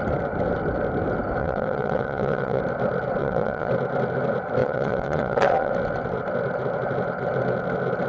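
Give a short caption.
Mountain bike riding over a sandy dirt trail, heard from a camera carried by the rider.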